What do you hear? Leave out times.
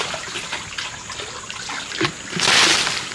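Water splashing and sloshing in short bursts at irregular intervals, over a steady high insect drone.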